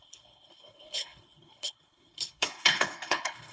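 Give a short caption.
Steel idli-stand plate and a spoon clattering as the plate is handled and set aside.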